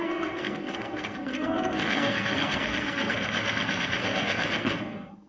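Sewing machine running steadily as it stitches a seam through the layered cloth of a face mask. It grows a little louder about two seconds in, then slows and stops about five seconds in.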